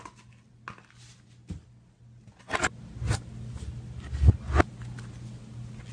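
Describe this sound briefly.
Hands pressing and squishing a sandy slime, giving scattered crunchy crackles and a few sharper snaps.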